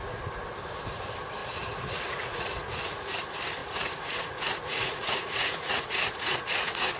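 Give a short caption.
Bow drill spinning a wooden spindle in a fireboard: a rhythmic rubbing with a high squeak on each back-and-forth stroke of the bow, friction building heat for an ember.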